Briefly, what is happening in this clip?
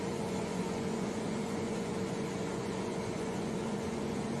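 Steady mechanical hum with a low drone from the hydraulic equipment working an Airbus A380's landing gear during a retraction test.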